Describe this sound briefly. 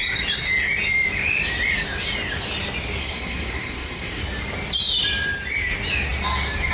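Several songbirds singing and calling at once, a busy chorus of overlapping chirps and trills, over a low rumble of wind.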